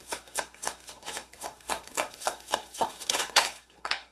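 A tarot deck being shuffled by hand, the cards slapping together in a steady rhythm of about three to four strokes a second. The shuffle gets louder and denser a little after three seconds, then stops just before the end with a couple of last taps.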